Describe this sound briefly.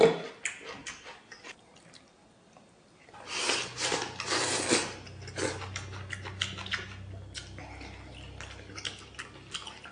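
Mukbang eating sounds: braised pork intestines slurped in whole and chewed, with chopsticks clicking against a stainless-steel rice bowl.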